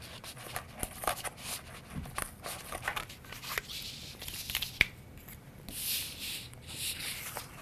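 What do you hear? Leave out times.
Cut cardstock pieces being peeled off an adhesive cutting mat and pried loose with a spatula tool: small crackles, scrapes and paper rustling.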